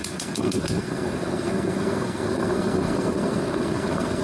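A gas grill's igniter clicking rapidly, about eight sharp clicks in the first second, as the propane burners are lit, followed by the steady low rush of the burning gas.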